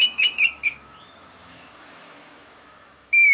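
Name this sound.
orange-headed thrush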